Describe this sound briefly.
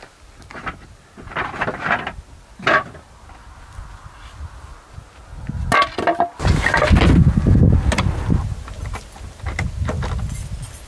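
Short wooden boards knocking and clattering against each other as they are handled and stacked, with scraping and shuffling between the knocks.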